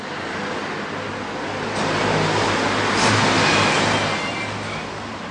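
A vehicle passing by: a rushing noise with a low hum that grows louder to a peak about two and a half to three and a half seconds in, then fades.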